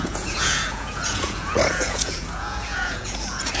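A crow cawing a few times in the background over a steady low outdoor rumble, with one short, sharp, louder sound near the middle.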